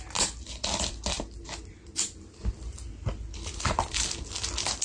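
Plastic shrink-wrap on a DVD case being cut with scissors and pulled off by hand, crinkling and tearing in scattered sharp crackles.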